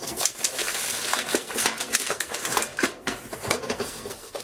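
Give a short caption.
Irregular clattering, clicking and knocking of a dryer's control console panel and its wiring being handled, lowered and set back into place.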